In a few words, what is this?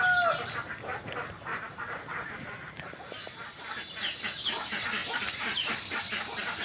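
insects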